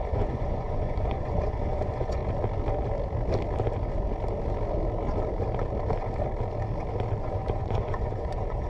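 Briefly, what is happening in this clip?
Mountain bike rolling fast along a bumpy dirt track: a steady rumble of tyres and wind on the camera microphone.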